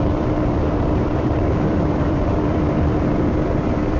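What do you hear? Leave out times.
Sport motorcycle engine held at high revs in sixth gear at about 120 mph, a steady unbroken drone as the bike slowly gains speed. Heavy wind rush runs underneath.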